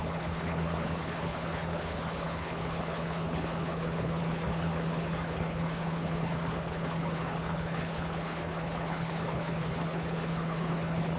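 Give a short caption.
Electric fan blowing on a small spinning autogyro rotor.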